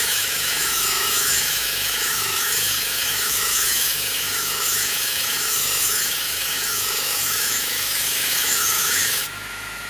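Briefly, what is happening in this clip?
Electric belt grinder running with a steel kitchen knife blade, forged from bearing steel, held flat against the abrasive belt: a steady grinding hiss over the motor's hum.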